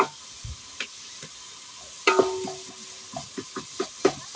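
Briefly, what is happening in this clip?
A metal spoon stirring food in a metal cooking pot on a firewood stove, with irregular clicks and knocks against the pot. Several strikes leave the pot ringing briefly.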